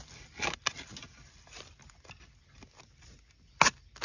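A few sharp chops of a blade into the soil around a wild bamboo shoot, two close together about half a second in and the loudest near the end, with small crackles between.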